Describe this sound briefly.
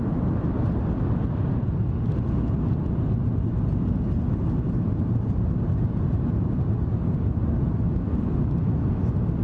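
Steady low rumble inside the passenger car of an N700 series Shinkansen running at speed: the wheel, track and air noise of the train.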